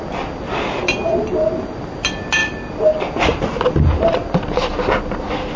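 Light handling noises: scattered clicks and taps, including two short ringing clinks like glass or metal touching glass about two seconds in, then a quick run of soft taps with one low knock around three and a half seconds in.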